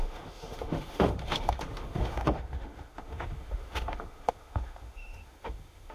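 Low wind rumble on the microphone with an irregular run of clicks, knocks and thumps as the camera is handled around a pickup truck and its dog box.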